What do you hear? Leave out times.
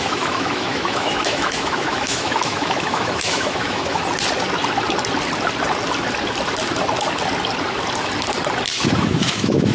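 A steady trickle of running water, with scattered sharp clicks and cracks as dry sticks and twigs are gathered and laid on stones.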